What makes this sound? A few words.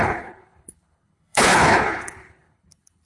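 pistol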